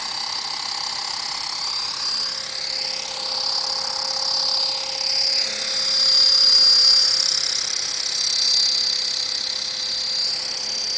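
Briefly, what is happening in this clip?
Honey Bee King 2 electric RC helicopter in flight: a steady high motor and rotor whine whose pitch sweeps down and back up several times.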